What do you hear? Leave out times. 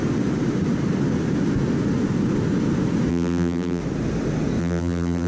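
Steady rushing noise of water pouring out through a concrete dam spillway.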